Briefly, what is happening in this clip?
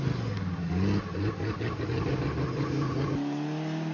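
Off-road trial 4x4 engines revving hard under load as they climb steep muddy slopes, the pitch rising and falling again and again. The engine note changes abruptly a couple of times from one vehicle to the next.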